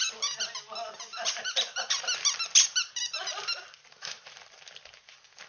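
Squeaker in a plush dog toy squeaking rapidly over and over as a wolfdog chews on it. The squeaking stops about four seconds in.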